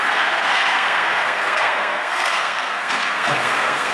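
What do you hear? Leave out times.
Ice hockey play in an indoor rink: a steady, loud wash of skates scraping the ice and echoing rink noise, with sharp knocks of sticks, puck and bodies against the boards.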